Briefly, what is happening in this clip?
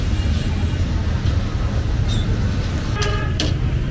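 Road traffic running steadily.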